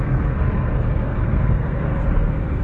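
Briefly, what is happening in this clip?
Diesel semi-truck engine idling steadily, a constant low rumble.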